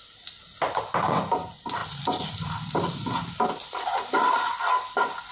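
Wooden spatula stirring masala powder into hot oil in a pan, with repeated scraping strokes over a steady sizzle of the spices frying (the tadka). The stirring starts about half a second in.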